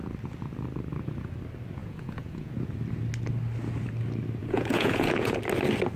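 Domestic cat purring steadily, joined near the end by a loud crackling rustle lasting about a second and a half.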